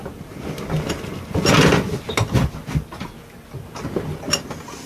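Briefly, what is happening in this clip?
Handling noise from an eyeshadow palette being moved and tilted in the hands: scattered light clicks and short rustles.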